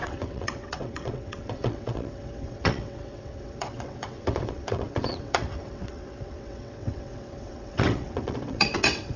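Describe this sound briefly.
Metal spoon clinking and scraping against an aluminium saucepan as boiled potatoes are scooped out of their cooking water: scattered light clinks.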